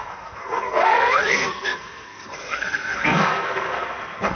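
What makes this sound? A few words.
RC car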